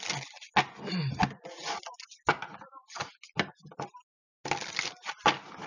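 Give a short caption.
A stack of cards being shuffled by hand: quick, irregular snaps and rustling.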